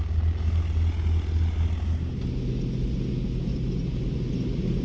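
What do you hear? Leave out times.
Single-engine propeller plane's piston engine running steadily, a loud low drone heard from outside the aircraft.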